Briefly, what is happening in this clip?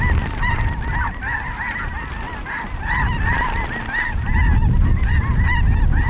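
A flock of snow geese calling overhead: many overlapping high, yelping honks that grow denser and more continuous as the birds come in.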